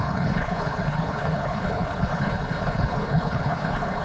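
Handheld gas torch flame burning steadily into a smoke tube packed with wood pellets, a low, even rumble as it lights them.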